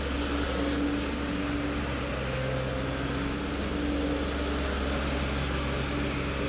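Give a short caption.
Komatsu PC30-3 mini excavator's three-cylinder diesel engine running steadily while the boom, arm and bucket are worked, with a steady humming tone that dips slightly in pitch now and then.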